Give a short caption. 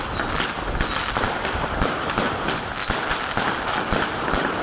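Fireworks going off in rapid succession: bangs and continuous crackling.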